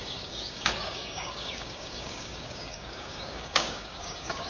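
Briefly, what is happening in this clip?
Many small birds chirping and calling at once.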